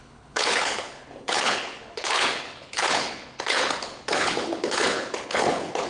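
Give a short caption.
A group of about thirty young singers clapping together, about a dozen loose group claps, each fading briefly in the room.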